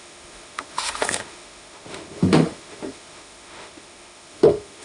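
Clear plastic door of a reptile cage being handled and shut: a few light clatters about a second in, a dull thump about halfway, and a sharp knock near the end, the loudest of them.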